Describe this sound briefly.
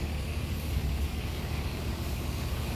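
Diesel coach buses driving off a ferry's steel loading ramp: a steady deep engine rumble.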